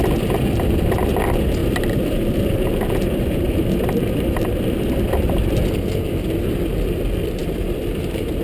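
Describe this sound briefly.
Bicycle tyres rumbling over a wooden boardwalk and plank bridge deck, recorded on a GoPro, with rattling and irregular clicks as the wheels cross the plank joints.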